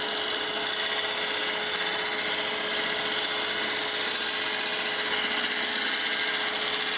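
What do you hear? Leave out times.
Carbide negative-rake scraper cutting a spinning epoxy-resin bowl blank studded with hardwood cubes on a wood lathe.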